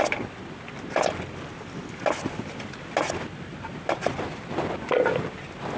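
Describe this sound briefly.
Raw papaya being cut into small pieces on an aruvamanai, a fixed upright kitchen blade.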